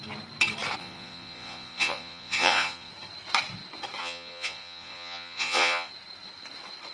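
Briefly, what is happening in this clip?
A long metal spatula scrapes and clinks against an aluminium pot while stir-frying duck with lemongrass and chilli.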